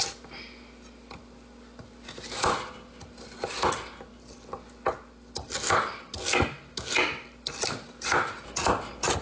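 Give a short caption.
Kitchen knife chopping carrots on a wooden cutting board.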